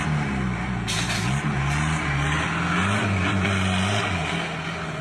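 Off-road Jeep's engine revving hard as it accelerates away through mud, the revs rising and falling over and over, with a burst of hiss about a second in.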